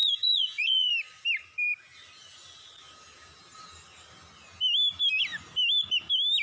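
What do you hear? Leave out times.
Oriental magpie-robin (kacer) singing.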